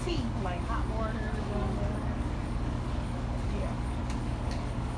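Women talking quietly, with a louder stretch of speech near the end, over a steady low hum.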